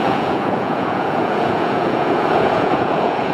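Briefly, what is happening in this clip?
Jet aircraft engine noise mixed with wind buffeting the microphone.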